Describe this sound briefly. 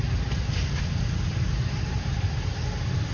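Outdoor ambience: a steady low rumble, with a faint high-pitched pulsing drone above it and a few sharp clicks.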